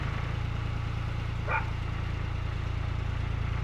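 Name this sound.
boat engine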